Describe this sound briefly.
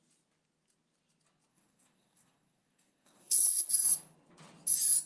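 Dusky lory giving shrill, piercing screeches.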